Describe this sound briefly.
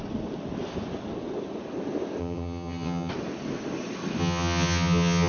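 ATR 72-600's twin turboprop engines at takeoff power through the takeoff run and liftoff.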